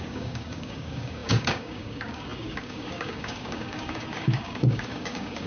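Kitchen utensils knocking and clinking against a pot and a ceramic plate while noodles are served: a quick double knock about a second in, two sharper knocks near the end, and light ticks in between.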